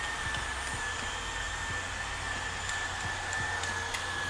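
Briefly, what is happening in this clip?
Steady machine drone with a constant high whine over a hiss.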